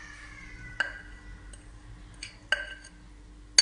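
A metal spoon clinking against glass mixing bowls while flour mixture is spooned from one bowl into another: a few light clinks with a short ring, the sharpest one about three and a half seconds in.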